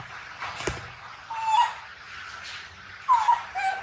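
Baby macaque crying with short, high calls: one a little before two seconds in, then two more close together near the end.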